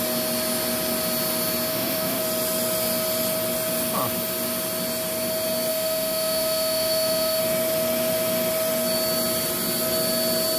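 Hoover WindTunnel V2 upright vacuum's suction motor running at a steady pitch, with the hose end sealed against a water-lift vacuum gauge so that the motor is pulling against a closed-off hose.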